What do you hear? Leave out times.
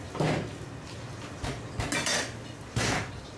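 Fish-cutting knife knocking and clattering against a plastic cutting board and stainless-steel counter while a large fish is butchered: irregular sharp knocks and metallic clinks over a steady low hum.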